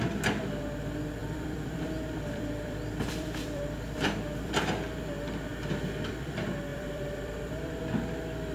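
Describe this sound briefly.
Tracked hydraulic excavator running with a steady, slightly wavering whine while its bucket works a pile of cleared brush, with a few sharp knocks and cracks scattered through.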